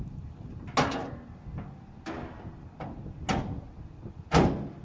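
Steel hood of a 1963 Studebaker GT Hawk being lowered and pressed shut: a series of about four sharp metal clunks, the loudest about a second in and again near the end.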